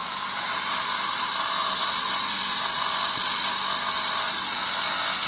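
Recorded power-tool noise played back from a sound CD of household DIY sounds: a steady, unbroken whirring hiss that keeps going without change.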